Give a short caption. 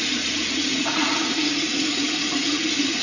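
Bathroom sink tap running steadily while water is splashed onto the face from cupped hands.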